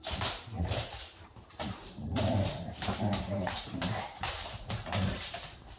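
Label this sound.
dogs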